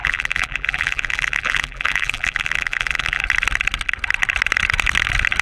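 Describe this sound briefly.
Radio-controlled car's motor and gears whining steadily as it drives through snow, with rumbling from the bumps.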